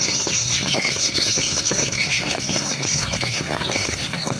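Steady high-pitched chirring of insects in the surrounding vegetation, with many small clicks and rustles scattered through it.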